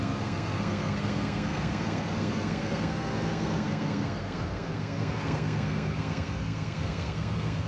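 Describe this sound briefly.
A bus's engine running under load with road and cabin noise, heard from inside the cab while driving.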